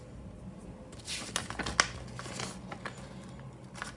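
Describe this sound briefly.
Lego pieces and plastic packaging being handled: scattered irregular clicks, taps and rustles.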